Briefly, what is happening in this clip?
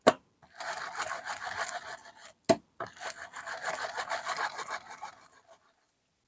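Ripe palmyra palm fruit rubbed by hand against a perforated stainless-steel plate to press out its pulp: scraping in three long strokes, with two sharp taps between them.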